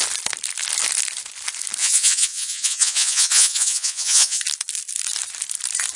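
Insect sound: dense, irregular crackling and clicking, mostly high-pitched, with no buzzing tone.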